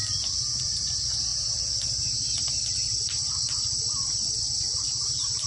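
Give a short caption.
A steady, high-pitched chorus of insects over a low rumble, with scattered faint clicks.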